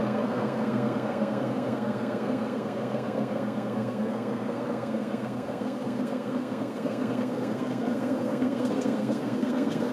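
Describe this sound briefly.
Electric kettle coming to the boil, a steady noise of heating water.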